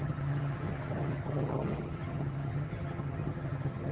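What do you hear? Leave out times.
Motorboat engine running steadily under way while towing a parasail, a constant low drone mixed with wind buffeting the microphone and the rush of the wake.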